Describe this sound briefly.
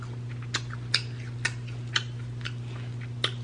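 Close-miked chewing of sticky glazed lamb chop meat: scattered wet mouth clicks and smacks at irregular intervals, over a steady low hum.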